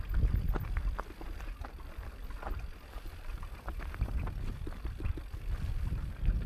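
Mountain bike descending a stony singletrack, heard from the rider's mounted camera: a steady low rumble of wind and trail buffeting the microphone, with many sharp clicks and rattles from the bike jolting over loose stones.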